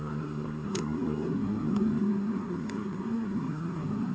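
A steady low mechanical hum made of several held tones, with a faint click about a second in.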